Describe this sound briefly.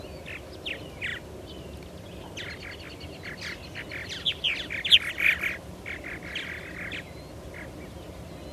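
Purple martins calling at their nesting colony.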